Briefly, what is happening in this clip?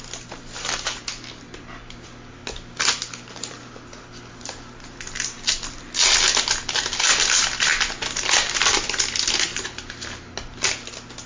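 Foil trading-card packs (2020 Panini Donruss Optic baseball) being torn open and crinkled by hand, in several bursts of crinkling with quieter handling between.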